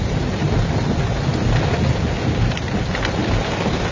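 Wind buffeting the phone's microphone: a steady low rumble with no distinct events.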